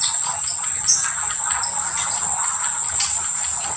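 Insect making a steady, high-pitched drone that holds unbroken throughout, with a few brief chirps over it, about a quarter of a second in, about a second in and past three seconds.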